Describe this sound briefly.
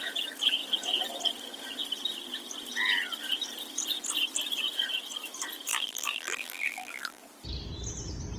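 Birds chirping around a lake.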